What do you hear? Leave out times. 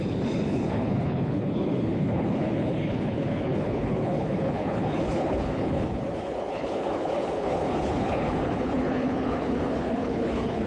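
An old metro train pulling into an underground station, its wheels clattering and motors running loudly.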